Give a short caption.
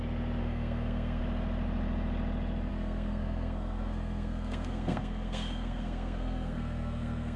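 Mahindra tractor's diesel engine running steadily while it loads sawmill slabs with its forks.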